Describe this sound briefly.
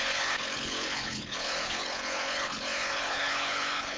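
Go-kart's small petrol engine running fast.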